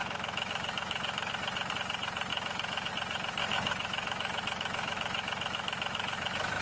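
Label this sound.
engine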